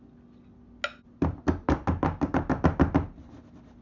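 A single tap about a second in, then a rapid run of about a dozen knocks, some six a second, lasting about two seconds: a metal springform pan full of cake batter being knocked against a kitchen countertop to level the batter.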